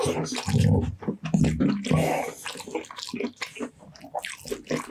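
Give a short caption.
Close-miked wet chewing and lip-smacking, a dense run of quick moist clicks as roast chicken and lamb are eaten with the hands.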